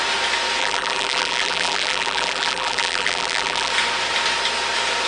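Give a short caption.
Kitchen utensils clicking and clinking against a stainless-steel bowl and counter.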